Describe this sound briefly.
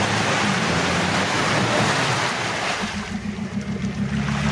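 Jeep Liberty Renegade's engine revving up and easing off several times while its wheels spin and churn through deep mud and water, the vehicle bogged down and struggling for traction.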